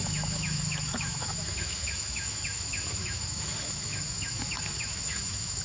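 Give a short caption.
A steady, high insect drone.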